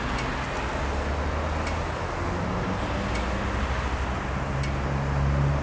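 Steady road traffic noise with a low hum, and faint ticks about every second and a half.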